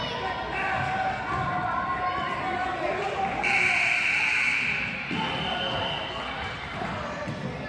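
Children and spectators talking and calling out in an echoing gym during a youth basketball game, with a ball bouncing on the hardwood. About four seconds in a shrill high signal sounds for roughly a second and a half, then a thinner steady tone carries on for about another second.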